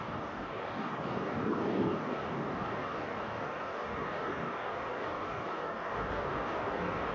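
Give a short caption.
A GWR 'Castle' HST, a diesel train with Class 43 power cars, moving away along the track, its engines and wheels on the rails giving a steady drone.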